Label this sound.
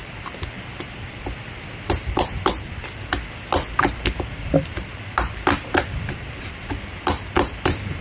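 slime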